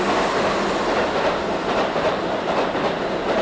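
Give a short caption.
A Keihan limited express train passes through the station at speed.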